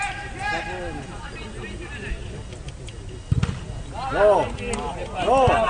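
Distant shouts of footballers calling out across the pitch, a few at the start and more near the end, with a single dull thud about three seconds in.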